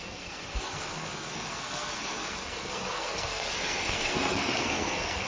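Model railway Prairie tank locomotive hauling a coach along the track: steady motor and wheel noise that grows louder around three and a half to four and a half seconds in as the train passes close.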